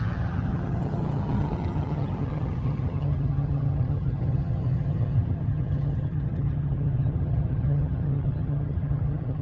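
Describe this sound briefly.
Road traffic passing a railroad grade crossing: a car drives by.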